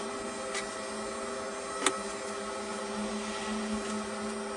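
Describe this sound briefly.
Steady electrical hum of a stick (arc) welding machine standing by, with a few light metal clicks as a bolt is positioned with pliers and the electrode holder is brought up to it.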